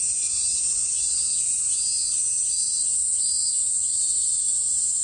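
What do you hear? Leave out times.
Dense chorus of cicadas, a steady high-pitched drone, with a pulsing call joining in the latter half.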